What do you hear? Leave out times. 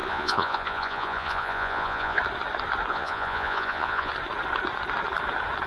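Flowing creek water: a steady rushing with a few faint ticks.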